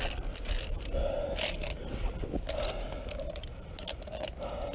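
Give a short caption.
Via ferrata carabiners and lanyard clinking and scraping against the steel safety cable as a climber moves along it.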